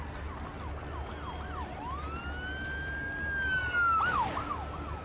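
Siren sounding in rising and falling sweeps, some quick and one long and slow. A louder burst of noise comes about four seconds in.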